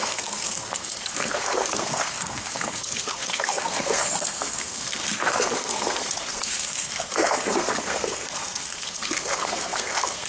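Canoe paddling on a river: a swish of paddle strokes through the water every couple of seconds, over a steady trickle and lap of water along the hull.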